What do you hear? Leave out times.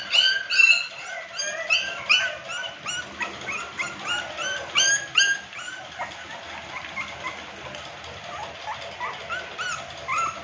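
Young American Pit Bull Terrier puppies whining and yipping.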